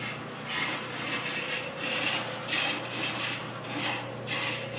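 Soft rubbing and rustling strokes, uneven, about two a second, with a faint steady hum beneath: handling noise on a hand-held camera's microphone as it is moved.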